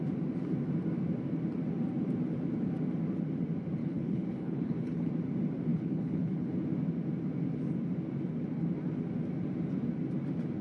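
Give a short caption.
Steady low roar inside the cabin of an Airbus A319 climbing after take-off: jet engine and airflow noise heard from a window seat over the wing.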